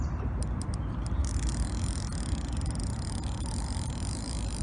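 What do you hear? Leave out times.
Fishing reel's drag ticking in long spells as a hooked fish takes line, over a steady low rumble.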